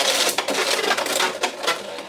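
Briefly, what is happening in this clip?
Beyblade X spinning tops battling in a plastic stadium: rapid, irregular clicking and clacking as they strike each other and the stadium.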